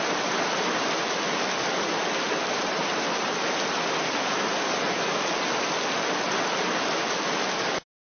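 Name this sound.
rain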